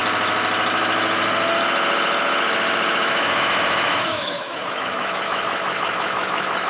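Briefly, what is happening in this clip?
Ford 6.0-litre Powerstroke V8 turbo-diesel running with the hood open, with a high-pitched whine over the engine note. The whine is typical of the rebuilt Garrett variable-vane turbocharger.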